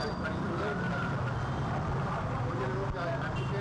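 Busy street sound: motor traffic running steadily with people's voices mixed in.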